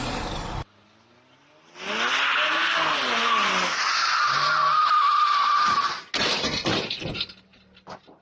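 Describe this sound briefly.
A car collision: a loud crash impact.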